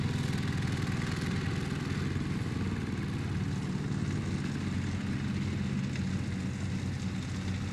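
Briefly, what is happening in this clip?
Two-wheel walking tractor's single-cylinder diesel engine running steadily under load as it drags a loaded trailer through soft, muddy paddy stubble on cage wheels.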